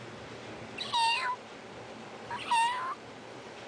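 Two high-pitched kitten cries, about a second and a half apart, each falling in pitch and then holding level before cutting off.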